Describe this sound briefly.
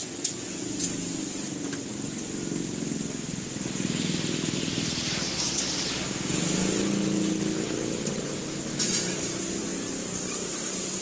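Street traffic noise, with vehicle and motorbike engines running past.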